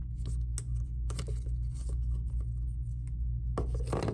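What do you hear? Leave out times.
AirPods Pro packaging being torn open by hand.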